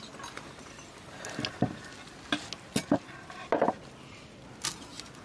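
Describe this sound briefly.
Koi fish (climbing perch) being cleaned on a boti blade: short, irregular scrapes and clicks as the fish's hard scales and body are drawn against the metal.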